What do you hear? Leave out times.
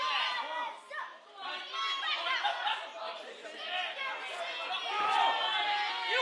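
A crowd of spectators chattering and shouting, with many voices, adults and children, overlapping throughout.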